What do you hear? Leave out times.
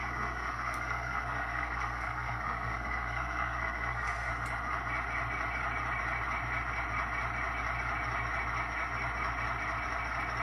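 Sound-decoder recording of an EMD SW1 switcher's diesel engine, played through a model locomotive's small onboard speaker as the model runs slowly with its cars. It runs steadily.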